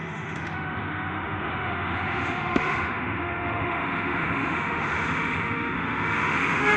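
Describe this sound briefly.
Heavy diesel goods truck's engine running under load, growing steadily louder as it approaches, with a faint wavering whine over the low drone.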